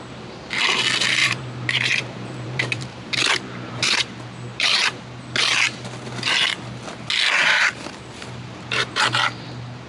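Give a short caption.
A trowel scraping and smoothing sticky Ardex X 77 mortar along the top edge of stone veneer panels, in many short, irregular strokes. The mortar seals the joint between the concrete block and the back of the veneer.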